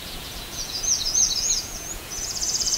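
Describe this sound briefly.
Songbirds singing, several songs overlapping.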